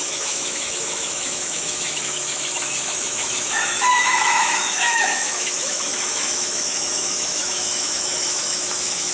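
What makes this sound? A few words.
animal call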